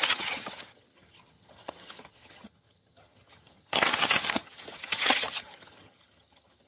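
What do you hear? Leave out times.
Bubble wrap crinkling and rustling as it is unwrapped by hand.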